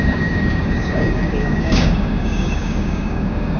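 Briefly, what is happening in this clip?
Docklands Light Railway train braking into the adjacent platform.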